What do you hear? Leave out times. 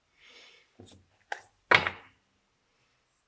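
Tarot cards being handled and set down on a table: a soft brushing sound.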